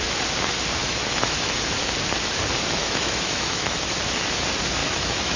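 Steady hiss of an old 1950s television film soundtrack, with only a faint tick about a second in and no other clear sound.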